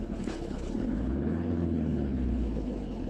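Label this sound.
4x4 engine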